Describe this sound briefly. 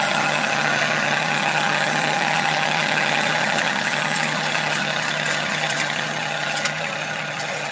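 John Deere compact diesel tractor engine running steadily while pulling a two-row planter across a tilled field.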